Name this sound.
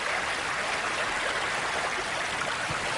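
river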